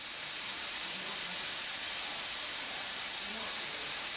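A loud, steady, high hiss of gas escaping under pressure, starting abruptly and holding level, with faint voices beneath it.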